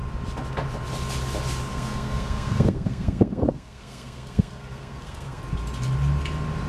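Steady outdoor background noise: a low rumble and hiss. A few knocks come a little past the middle, and a low hum swells near the end.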